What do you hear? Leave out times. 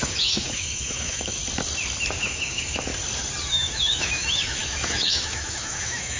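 Rainforest insect chorus: a steady high-pitched buzzing drone.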